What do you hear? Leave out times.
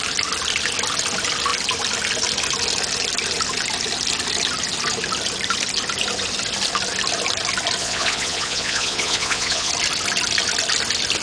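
Pond fountain nozzle bubbling water up onto the surface, a steady splashing trickle.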